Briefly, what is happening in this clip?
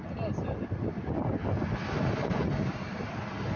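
Car driving, heard from inside the cabin.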